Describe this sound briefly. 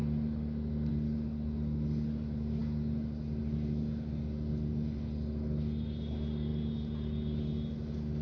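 Steady low hum of a running machine, several even pitches held without change.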